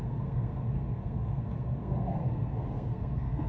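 Steady low hum of restaurant background noise, with a faint voice about two seconds in.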